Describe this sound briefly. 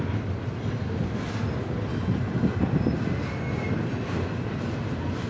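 Double-stack container train on well cars rolling past close by: a steady low rumble of steel wheels on rail.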